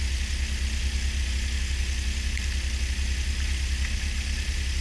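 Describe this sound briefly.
Snowmobile engine idling steadily, a low even hum.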